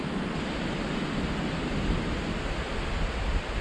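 Steady rushing noise of wind and breaking ocean surf, with gusty rumbling low down.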